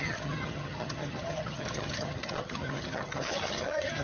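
Shouting voices from the corners and onlookers over a cage fight, with several sharp slaps of strikes landing, the loudest about two and a half seconds in.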